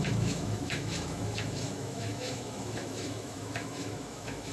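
Knife cutting tomatoes on a plastic cutting board: irregular sharp taps, roughly one a second, the loudest about a second in.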